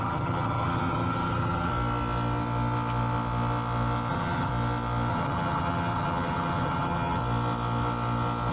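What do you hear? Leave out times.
Steady machine hum from a running air-conditioning unit, one even drone with several steady tones above it.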